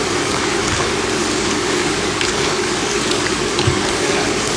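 Water running steadily from a kitchen tap, switched on just before and flowing without a break, with a few light clicks over it.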